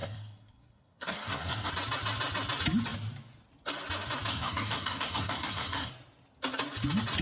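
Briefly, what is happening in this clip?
A Jaguar 4.2-litre XK straight-six on a test stand is being cranked by its starter motor.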